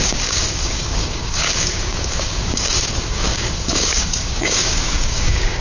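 Butterbur stalks being cut at the base by hand in a garden patch, about five or six sharp, crisp cuts roughly a second apart, with leaves rustling.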